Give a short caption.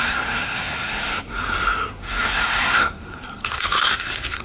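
Crunching bites into a crispy fried spring roll's pastry wrapper and close-miked chewing, in irregular crackling bursts.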